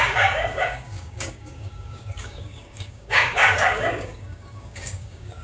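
Two bouts of animal calls, about three seconds apart, over a low steady hum.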